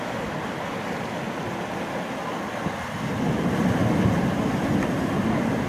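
Turbulent tidal rapids rushing as a steady noise of churning whitewater, growing louder about three seconds in.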